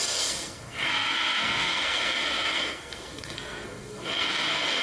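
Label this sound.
breathing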